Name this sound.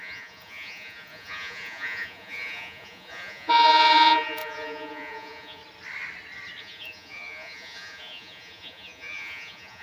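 train horn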